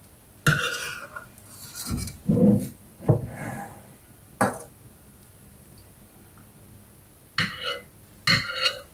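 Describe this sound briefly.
Metal spoon scraping across a porcelain plate in a dozen short strokes, often in pairs, as sauce is spread. Each stroke is brief and slightly squeaky. A few soft knocks and rubs come before the strokes.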